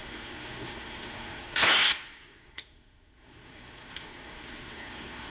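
Stamp Perfect SS pneumatic ring-marking machine firing its internal hammer once, about one and a half seconds in: a single loud, sharp bang as a three-inch steel star stamp is driven into a stainless steel ring. A few faint clicks follow.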